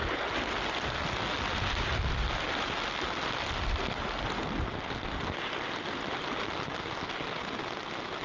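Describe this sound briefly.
Steady rain pattering on a tarp shelter, a dense patter of drops.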